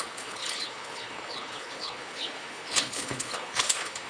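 A screwdriver prying a plastic piece off a vacuum cleaner motor's copper-wound stator held in a steel bench vise: a few sharp cracks and clicks about three seconds in, the first the loudest. Faint high chirps run in the background.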